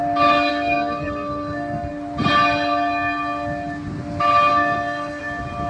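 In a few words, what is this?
church bell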